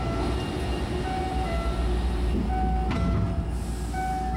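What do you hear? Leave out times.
Hankyu commuter train's sliding passenger doors closing.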